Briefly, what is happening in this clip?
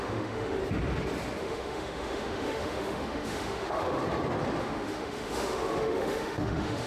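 Bowling alley sounds: bowling balls rolling down the lanes with a steady rumble, heavy thuds of balls landing, and several clattering crashes of pins being knocked down, one of them leaving nine pins down.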